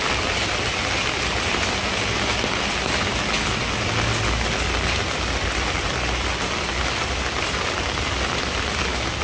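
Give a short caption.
Steady rain falling, with scattered sharp drop ticks.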